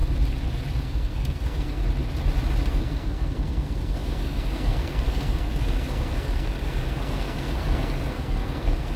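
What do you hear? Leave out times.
Heavy rain pelting a moving car's roof and windshield, heard from inside the cabin over a steady low rumble of engine and tyres on the wet road.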